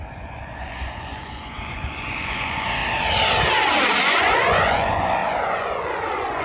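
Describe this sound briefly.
Turbine engine of a radio-controlled HSD F-16 model jet (a 105 mm ducted-fan model converted to turbine) making a low pass.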